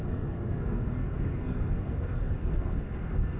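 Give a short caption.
Fishing kayak on open water.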